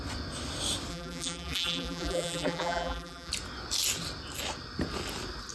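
Eating by hand in a mukbang: wet mouth clicks and smacks as food is bitten and chewed, with fingers working rice on a plate. A sharp click just under one and a half seconds in is the loudest.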